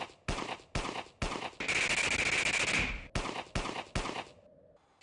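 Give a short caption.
Gunfire from off-screen inside a house.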